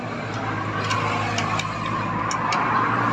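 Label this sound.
passing vehicle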